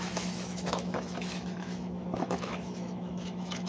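A large picture book's paper page being turned by hand: a sharp knock as the book is handled at the start, then scattered paper rustling and small clicks, over a steady low hum.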